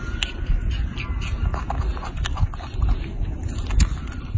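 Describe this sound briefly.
Baby macaque biting into and chewing a ripe tomato: a few sharp, wet clicks and smacks over a steady low rumble.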